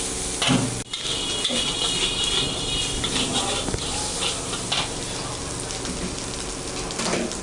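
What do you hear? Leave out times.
Chicken fried rice sizzling in a large steel wok while a metal ladle stirs and scrapes through it, with repeated scrapes and clanks of the ladle against the wok.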